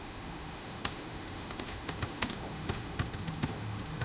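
Computer keyboard being typed on: faint, irregular key clicks that start about a second in and come quicker near the end.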